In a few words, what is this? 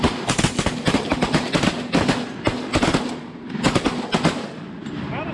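shotgun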